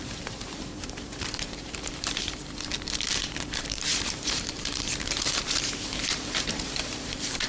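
Paper banknotes crinkling as they are thumbed through and drawn from a wallet: a run of short, crisp crackles that starts about one and a half seconds in and stops shortly before the end.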